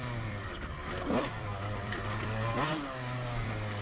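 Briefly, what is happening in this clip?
2002 Honda CR125R's 125 cc single-cylinder two-stroke engine revving up and down again and again as the dirt bike is ridden hard along a trail, with brief knocks from the bike here and there.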